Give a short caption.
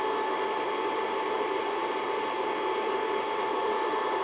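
Stand mixer motor running steadily at medium-high speed with a steady whine, its whisk attachment beating egg whites into meringue.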